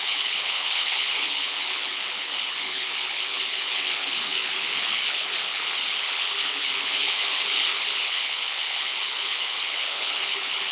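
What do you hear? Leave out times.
Model trains running on a layout's elevated slab track: a steady, hiss-like whirr of motors and wheels on the rails, with a faint wavering hum underneath.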